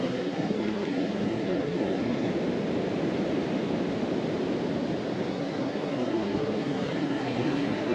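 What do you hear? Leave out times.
Ocean surf breaking and washing up a sandy beach: a steady rushing noise.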